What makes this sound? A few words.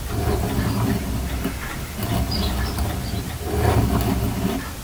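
sanding stick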